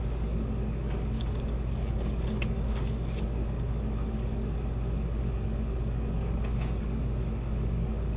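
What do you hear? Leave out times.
Steady low hum.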